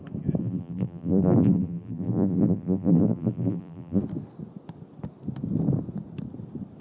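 Wind buffeting the microphone in uneven gusts, loudest about one and a half seconds in, with scattered sharp ticks over it.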